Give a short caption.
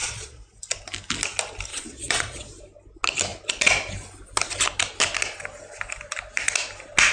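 Irregular small plastic clicks and rattles of a handheld presentation remote being opened and its batteries shifted and reseated, because the batteries have run down.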